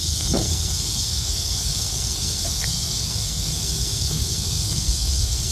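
A steady high hiss with a low wind rumble on the microphone, over which chili pepper plants rustle and stems snap a few times as ripe peppers are picked by hand.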